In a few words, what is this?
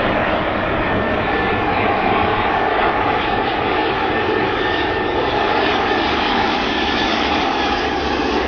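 jet airliner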